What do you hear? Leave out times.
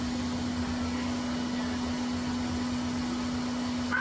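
Pet dryer blower running steadily with a constant motor hum, blowing air through a corrugated hose to dry a wet cat.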